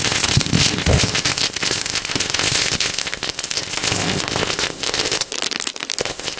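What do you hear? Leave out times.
Large bubble wrap squeezed and kneaded by hand close to the microphones: a dense, continuous crackle of plastic.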